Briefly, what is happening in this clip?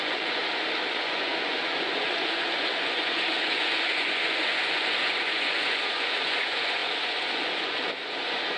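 Caterpillar TL642C telehandler's diesel engine running steadily as the machine drives.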